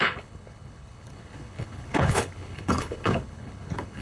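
Steel transmission gears from a Harley-Davidson Milwaukee-Eight six-speed gearbox clinking as they are handled on a steel bench: four short, sharp clicks, one just after the start and three in the second half.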